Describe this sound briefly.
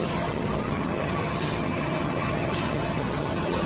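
Roll-to-roll screen printing machine running.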